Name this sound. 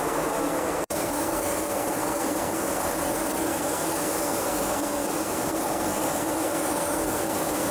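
machinery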